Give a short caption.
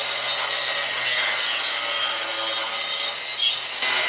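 Angle grinder with a cutoff wheel cutting through the steel bar of a clamp, a steady grinding hiss.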